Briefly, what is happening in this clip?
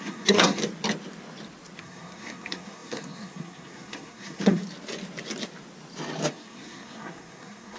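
Knife and fish being handled on a metal pickup-truck bed during filleting.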